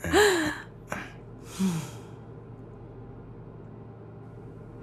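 A woman sighing: a short breathy voiced sound about half a second in, then a falling breathy exhale near two seconds in, with a faint click between them. After that, only quiet room tone.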